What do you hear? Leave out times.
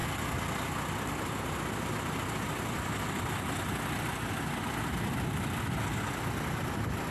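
Diesel engine of a Freightliner semi tractor idling steadily close by.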